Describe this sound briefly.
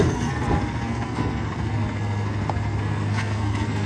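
Rear-loader garbage truck's diesel engine idling steadily, with scattered knocks and clatters as trash bags and bins are loaded into the rear hopper.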